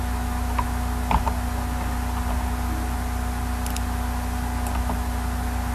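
A few scattered computer keyboard keystrokes, short sharp clicks a second or more apart, over a steady low electrical hum.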